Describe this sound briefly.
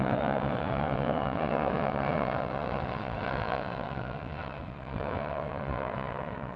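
Four turbofan engines of a C-17 Globemaster III at take-off thrust.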